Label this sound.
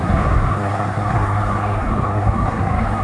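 tractor engine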